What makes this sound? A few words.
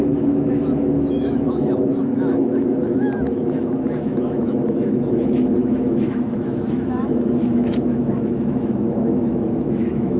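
engine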